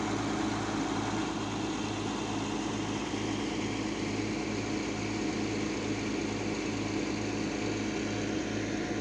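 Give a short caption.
Cat D6G crawler bulldozer's diesel engine running steadily under load as it pushes soil.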